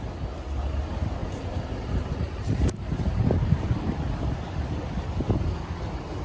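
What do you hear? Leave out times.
City street ambience: car traffic on a wet road.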